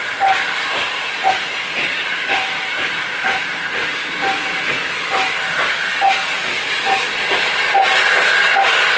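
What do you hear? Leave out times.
Distant Austerity 0-6-0 saddle tank steam locomotive working a train away.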